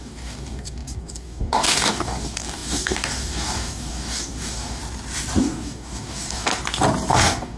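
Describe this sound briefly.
Soft rustling and crinkling in several short stretches as a bag of silicon carbide grit is handled and the grit is worked onto wet J-B Weld epoxy on a pistol grip and pressed in by hand.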